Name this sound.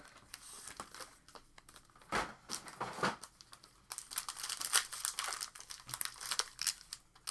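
pack wrapper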